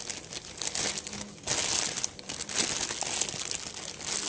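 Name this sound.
food wrap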